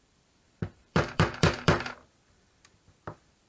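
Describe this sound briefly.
Mallet striking a metal hole punch through leather on a wooden workbench: a light tap.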